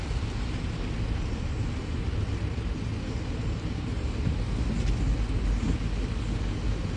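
Steady low rumble of a car heard from inside its cabin while driving in slow traffic.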